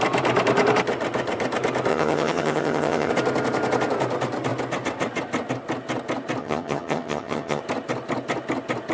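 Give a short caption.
Brother computerized embroidery machine: a few separate clicks.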